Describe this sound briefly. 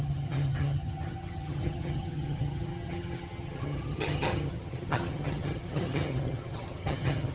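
Hankyu commuter train running, heard from inside the car.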